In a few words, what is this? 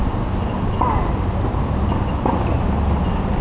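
tennis ball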